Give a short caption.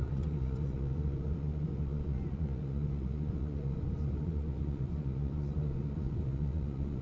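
Steady low rumble inside the cabin of an Airbus A319 on the ground during taxi, its jet engines running at low power with a steady hum over the cabin noise.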